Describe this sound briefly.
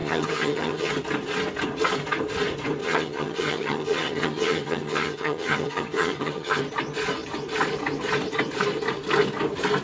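Milk squirting into a metal pot as a cow is milked by hand, in quick, steady, even strokes.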